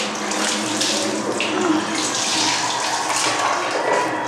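Water poured over a baby's head, splashing onto the tiled floor in several surges.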